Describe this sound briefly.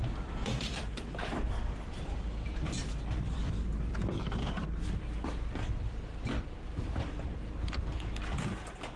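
Scrap metal, washing-machine drums among it, being unloaded by hand and thrown onto a scrap pile: a steady run of clanks and knocks of metal on metal, over wind rumbling on the microphone.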